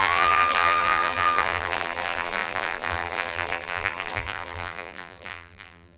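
Audience applauding, the clapping dying away over about six seconds. A steady high tone carries over from before and stops after the first second or two.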